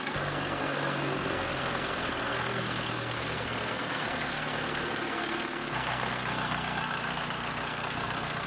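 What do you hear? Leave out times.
Forklift engine running steadily as it tows a boat trailer.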